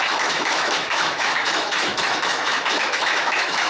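Audience applauding: a dense run of handclaps that begins to thin near the end.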